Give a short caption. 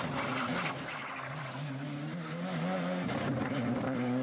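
Škoda Fabia Rally2 rally car's turbocharged four-cylinder engine revving hard, its pitch climbing and dropping over and over through gear changes, with the tyres sliding and scrabbling on loose gravel.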